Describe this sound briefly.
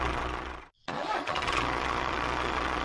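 Tractor engine running steadily at idle.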